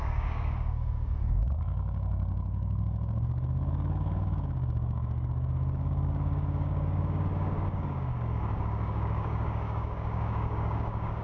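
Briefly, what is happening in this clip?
Exhaust of a Mercedes SL55 AMG's supercharged V8, ECU-tuned with the resonators deleted, heard right at the tailpipes while driving.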